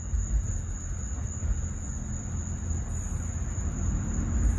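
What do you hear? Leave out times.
Crickets trilling in a steady high, unbroken tone over a low rumble.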